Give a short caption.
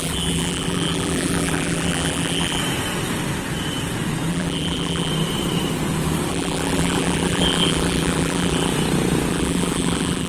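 Street ambience of road traffic passing steadily, with louder swells as vehicles go by, and indistinct voices.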